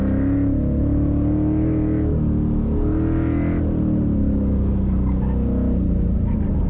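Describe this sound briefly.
Third-generation Chevrolet Camaro engine heard from inside the cabin during an autocross run. The engine note climbs and drops repeatedly as the driver accelerates and lifts between corners.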